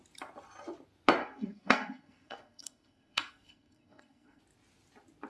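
The crackly crust of a bread bun breaking as it is torn apart by hand, with several sharp clinks of the china saucer on the glass tabletop. The loudest clinks come about a second in and again past the middle.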